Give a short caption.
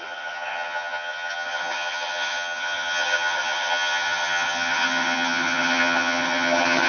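A vehicle engine grows steadily louder as it draws near.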